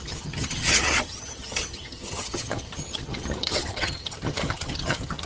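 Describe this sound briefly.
Two-month-old French Bulldog puppies scuffling on a towel: paws pattering and scrabbling with small clicks.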